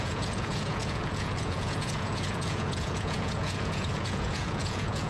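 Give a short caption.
Amphibious excavator running steadily, its diesel engine humming low under a dense, even clatter from the pontoon track chains as the machine travels through water.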